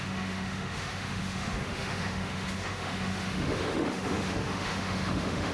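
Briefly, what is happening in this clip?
Shacman dump truck's diesel engine running steadily with the bed tipped up.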